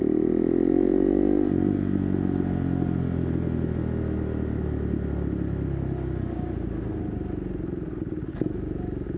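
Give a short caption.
KTM 390 Duke's single-cylinder engine through an SC-Project exhaust with its dB killer removed, ridden at low speed inside a parking garage. The revs climb and hold, fall away, climb again and fall again.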